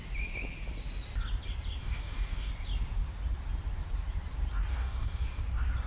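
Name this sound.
crow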